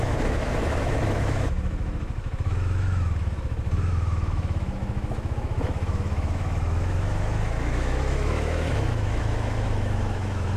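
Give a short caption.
KTM Duke 390's single-cylinder engine running under way on a motorcycle at low road speed, with the revs rising and falling a few times.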